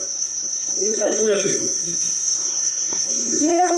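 Insects trilling a steady high note, with faint voices of people talking about a second in and again near the end.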